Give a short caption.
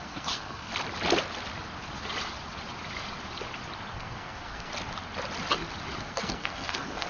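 Pool water sloshing and lapping as a person swims.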